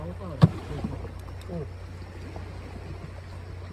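Low voices in the first two seconds and a single sharp click a little over half a second in, over steady low wind and water noise.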